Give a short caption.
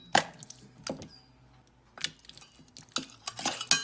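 Metal utensils clinking and scraping against a stainless steel mixing bowl as pork slices are turned over in a wet marinade. The knocks come irregularly, some with a brief metallic ring.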